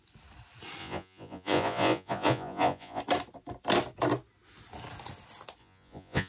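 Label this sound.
craft tools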